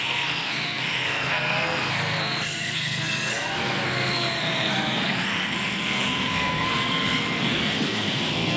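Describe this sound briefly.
An electric power tool working metal.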